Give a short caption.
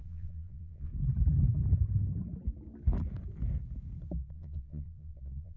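Water moving around a phone held underwater, heard as a muffled low rumble with scattered clicks and knocks.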